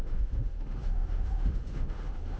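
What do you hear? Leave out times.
Land Rover Freelander 2's diesel engine pulling up a rutted off-road climb, heard from inside the cabin as a loud, low, uneven rumble with a few knocks from the body and suspension.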